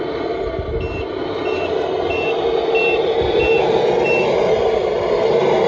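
Radio-controlled dump truck sounding a reversing beeper: six short high beeps about two-thirds of a second apart, starting about a second in and stopping past the four-second mark, over a steady running drone.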